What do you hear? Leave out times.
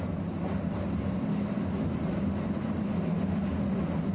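Diesel railcar running along the track, heard at the gangway between two coupled cars: a steady, loud running noise of wheels on rails and engine.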